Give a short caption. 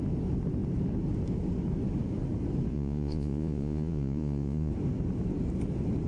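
Airbus A330-300 jet engines heard from inside the cabin, spooling up to takeoff thrust.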